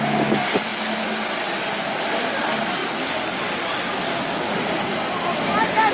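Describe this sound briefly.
Fireboat engines running as the boat pulls away and turns, a steady low drone over the rush of water from its wake.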